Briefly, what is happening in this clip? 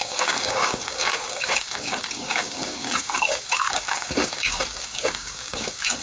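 Close-miked chewing of grilled chicken skewers (yakitori), a run of irregular soft mouth clicks and smacks.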